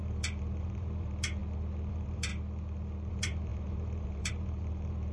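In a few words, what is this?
clock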